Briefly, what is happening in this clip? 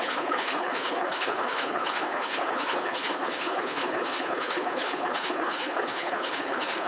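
A 1925 Brons two-cylinder 40 hp engine running steadily at an even speed.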